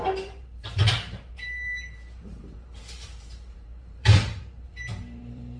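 Microwave oven being loaded and started: a knock as its door is handled, a long beep from the keypad, the door shut with a loud clunk, a short second beep, and then the oven running with a steady low hum near the end.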